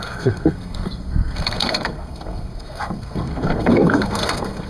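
Scattered knocks and clattering in a small metal jon boat as a hooked bass is swung aboard on the line and handled.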